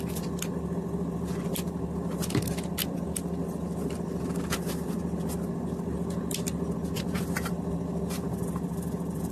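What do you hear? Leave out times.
A silicone spatula pressing and smoothing soft coconut burfi mixture in a metal baking tray: scattered light clicks and scrapes. A steady low hum runs underneath.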